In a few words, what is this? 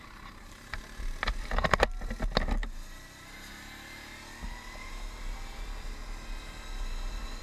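ATV engine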